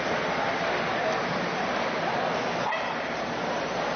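A dog gives one short, high yip about three seconds in, over a steady background of people talking.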